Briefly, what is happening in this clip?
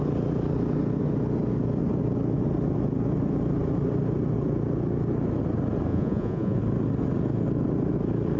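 Motorcycle engine running at fairly steady revs, heard from on board the moving bike.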